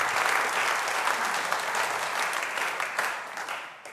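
Audience applauding, fading away near the end.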